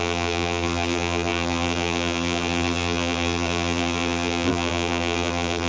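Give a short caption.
Countertop blender running steadily at full speed, pureeing fried chicken with water into a thick sludge.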